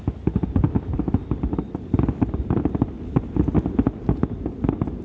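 Fireworks shells bursting in a rapid barrage: many sharp bangs and pops a second, overlapping, starting abruptly.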